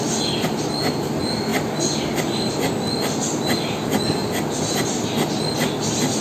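Fine-tip pen scratching quick short strokes on paper as it draws rows of small leaf lines, a rhythmic scratching of about two to three strokes a second with a faint high squeak, over a steady low hum.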